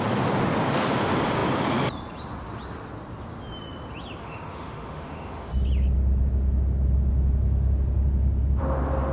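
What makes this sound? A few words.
truck engine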